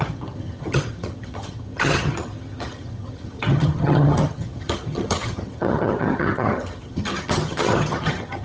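An interior door banging shut about one and a half seconds in, followed by more door thuds and a quick run of knocks or rattles around five and a half seconds in, and another sharp door bang near the end.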